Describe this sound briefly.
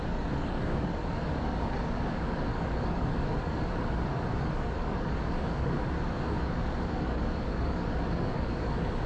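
Subway train running at speed, heard from inside the carriage as a steady loud rumble of wheels and running gear.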